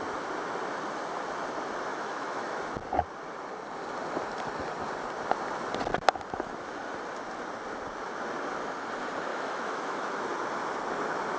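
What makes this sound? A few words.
river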